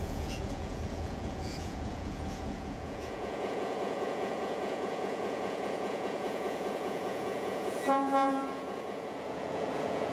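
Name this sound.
train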